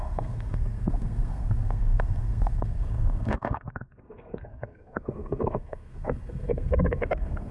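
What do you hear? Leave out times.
Water sloshing and gurgling around an action camera dipped at and under the surface, heard muffled, with a low rumble and many small knocks and clicks.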